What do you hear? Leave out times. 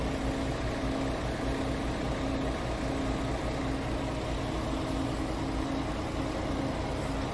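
Scania R tractor unit's diesel engine idling steadily, with a single sharp click late on.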